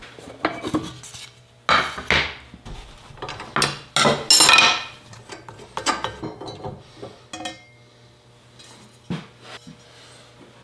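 Metal clinks and clanks as a table saw is taken apart by hand to change the blade at the arbor: several sharp knocks, the loudest a ringing metallic clatter about four seconds in, then a few lighter clicks.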